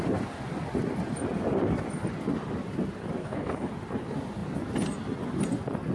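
Wind buffeting a phone's microphone, an uneven low rumble.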